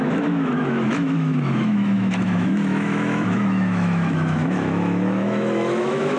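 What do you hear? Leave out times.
Mercedes-AMG GT3 race car's naturally aspirated V8 at full voice on track.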